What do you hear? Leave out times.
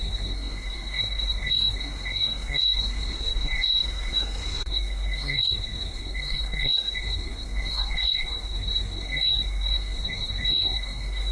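Chorus of frogs calling: a dense, steady high-pitched chirping.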